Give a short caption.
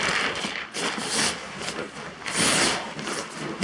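Nylon fabric of a deflated Sea to Summit Comfort Plus insulated sleeping pad rustling and crinkling in a series of swishes as it is folded lengthwise and pressed flat by hand.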